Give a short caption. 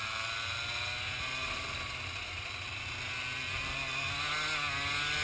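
Vortex ROK 125cc two-stroke kart engine under full throttle.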